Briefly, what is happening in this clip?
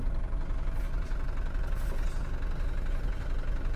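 Diesel dump truck engine idling steadily.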